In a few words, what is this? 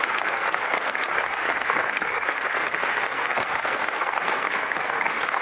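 applause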